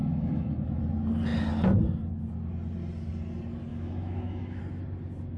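A single sharp thump about one and a half seconds in as the aluminium boat's rear storage hatch lid is shut, over a steady low motor hum that slowly fades.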